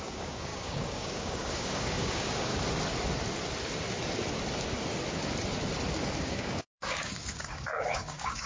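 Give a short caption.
Surf breaking and washing up a sandy beach, a steady rushing.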